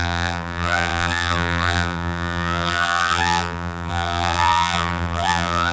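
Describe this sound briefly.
iFlight Archer X5 FPV racing quadcopter's brushless motors and propellers whining in flight, the pitch swooping up and down over and over as the throttle changes.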